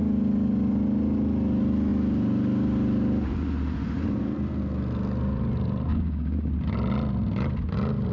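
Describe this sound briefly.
Can-Am Renegade X mr ATV's V-twin engine running under throttle, heard close up from the machine itself, as it rides over rutted, muddy ground.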